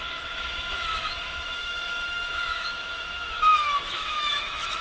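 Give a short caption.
Indoor electric go-karts running at speed.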